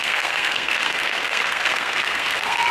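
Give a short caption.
Crowd applauding.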